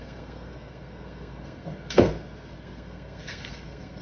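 A single loud clunk about two seconds in as the floor sofa is handled in its box, followed by a softer scraping noise about a second later.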